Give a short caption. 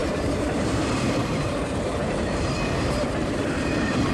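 Freight cars of a passing mixed freight train rolling by close at hand: steel wheels clatter over the rail joints with a high, steady wheel squeal over a continuous rumble.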